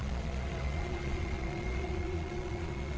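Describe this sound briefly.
1978 Porsche 911 SC's air-cooled 3.0-litre flat-six, fitted with 964 cams, headers and a SuperTrapp exhaust, running under load at a steady cruise, heard from inside the cabin with tyre and wind noise.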